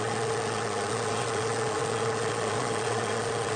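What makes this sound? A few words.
air compressor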